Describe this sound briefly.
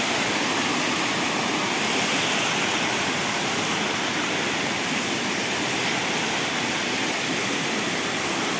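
Waterfall pouring, a steady loud rush of falling water.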